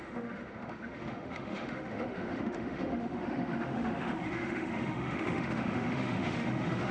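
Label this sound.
tram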